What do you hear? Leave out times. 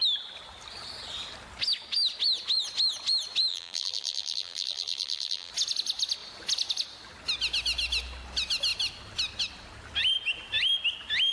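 Brown-chested jungle flycatcher (sikatan rimba dada coklat) singing: bursts of rapid, sharp repeated notes and fast trills, with quick down-slurred whistles and short pauses between phrases. These are the sharp 'tembakan' (shot) phrases that bird-keepers play as a training recording for cage songbirds.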